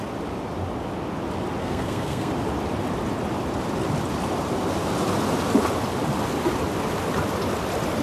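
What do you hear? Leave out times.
Sea waves washing against shore rocks.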